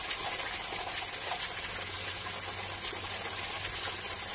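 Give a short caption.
Steady rushing, hissing noise like running water, with a few faint knocks.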